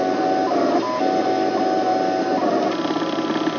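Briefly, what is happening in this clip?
MakerBot dual-extruder 3D printer running a print.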